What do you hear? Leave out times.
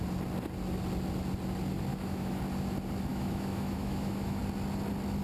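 Kawasaki ER-6n's 649 cc parallel-twin engine running at a steady cruise under heavy wind rush on a chest-mounted camera.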